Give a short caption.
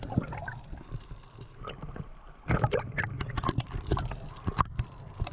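Underwater sound of a freediver swimming: a steady low rush and gurgle of water with many irregular clicks and knocks scattered through it.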